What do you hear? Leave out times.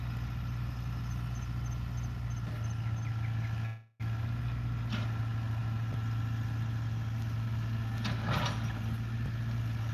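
Hydraulic excavator's diesel engine running steadily at work, a constant drone with a few knocks from the digging gear.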